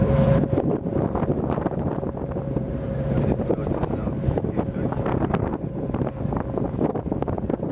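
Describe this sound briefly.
A passenger boat's engine drones steadily while under way, mixed with wind buffeting the microphone.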